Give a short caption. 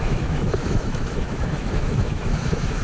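Wind buffeting an action camera's microphone as a mountain bike rolls down a slope of loose sand and gravel, with scattered light crunches from the tyres on the grit.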